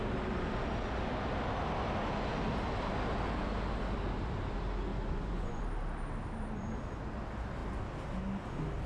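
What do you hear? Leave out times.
Steady road noise of a car driving through city traffic: a low rumble of tyres and engine.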